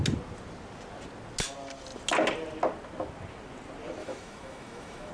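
Sharp metallic clicks from a Makarov P-64 pistol being handled: one loud click about a second in, then a quick cluster of clicks with a short metallic ring about half a second later, and a couple of small ticks near the end.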